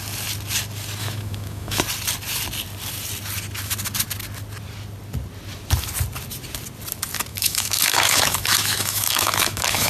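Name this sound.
paper wrapper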